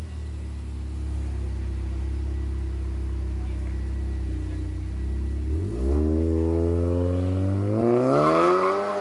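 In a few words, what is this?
car engine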